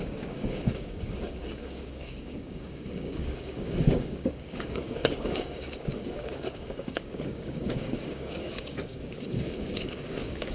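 Small packaging box being handled and opened by hand: scattered light clicks, taps and scrapes of the box and its lid, over a low steady rumble.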